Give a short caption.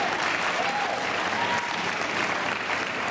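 Audience applauding steadily, with scattered shouts and whoops from the crowd in the first part.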